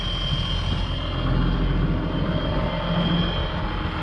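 Diesel engine of a wheeled excavator running steadily close by, a deep even drone.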